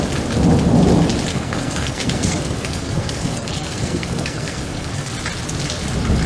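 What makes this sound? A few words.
thunderstorm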